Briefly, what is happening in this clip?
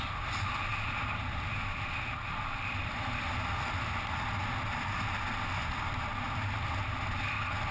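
Steady wind rushing over a helmet-mounted GoPro's microphone on a bicycle descending fast, mixed with the hiss of tyres on asphalt.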